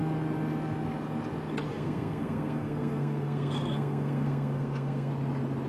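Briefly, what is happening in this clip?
Car engine droning steadily under cruising load, heard from inside the cabin over tyre and road noise.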